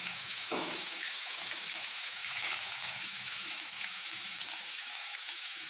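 Coarsely crushed garlic sizzling in hot oil, in a tempering of mustard and cumin seeds in a non-stick kadai. It is a steady hiss with fine crackling pops, a few of them stronger about half a second in.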